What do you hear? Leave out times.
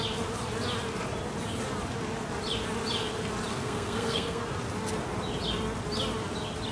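Honeybees buzzing at the hive entrance as foragers land and take off: a steady, even hum. Short high chirps come and go over it.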